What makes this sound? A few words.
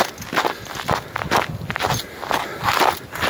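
footsteps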